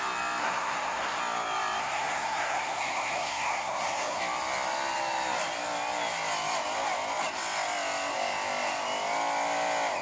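High-speed handheld rotary polisher running a yellow buff pressed against an aluminum truck wheel, cutting it with compound. A loud, steady motor whine whose pitch wavers slightly as the buff bears on the metal, cutting off suddenly about ten seconds in.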